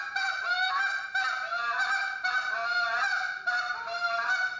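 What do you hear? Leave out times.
A handheld goose call blown to imitate geese.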